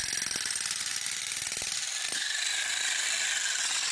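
Stark 2200 W electric demolition hammer with a spade bit running, rapid hammer blows driving the bit into packed dirt. About two seconds in, the blows give way to a steadier whir of the running tool, with a single knock.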